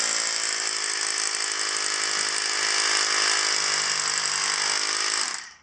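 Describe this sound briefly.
Corded rotary hammer drill with a masonry bit boring into pavement.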